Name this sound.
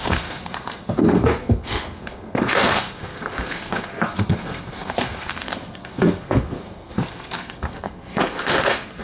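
shrink wrap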